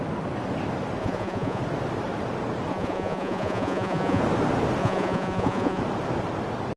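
Ocean surf washing onto a beach, a steady rush that swells to its loudest about halfway through. The audio drops out for a split second near the end.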